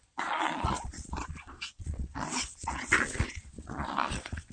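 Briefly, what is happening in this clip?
A chihuahua growling in several short bursts as it nips at a person's pants leg, a sign of its aggressive play-attack. Low scuffs and thumps of feet moving on grass run underneath.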